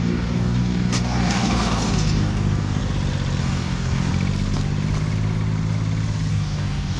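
An engine running steadily at an even speed, a low hum throughout, with a sharp click and a short rustle about a second in and another short rustle near the end.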